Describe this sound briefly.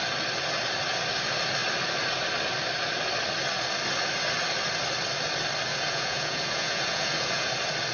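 Bernzomatic propylene hand torch burning with a steady, unbroken hiss as its flame heats a small padlock in a vise to melt out the brass core.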